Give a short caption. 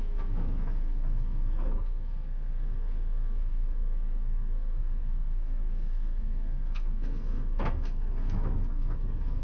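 Iveco Crossway city bus heard from inside the cabin, its engine running with a steady low rumble while the bus waits in traffic.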